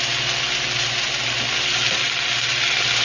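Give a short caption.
Halved onions, whole tomatoes and garlic cloves sizzling steadily in a stainless steel skillet as they brown, with tongs turning them and clicking against the pan now and then.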